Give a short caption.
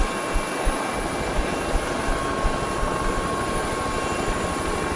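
Helicopter running steadily, rotor and turbine noise with a whine of steady tones and a faint regular low thud from the blades.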